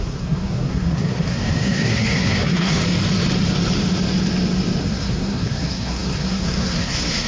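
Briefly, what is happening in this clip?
Steady low hum of a vehicle's engine heard from inside the cab.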